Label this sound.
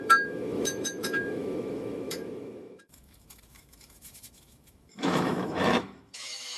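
hammer and anvil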